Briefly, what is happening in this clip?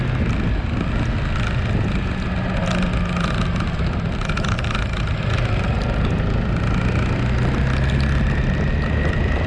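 Motorcycle engine running at a steady cruise, with wind rushing over the microphone.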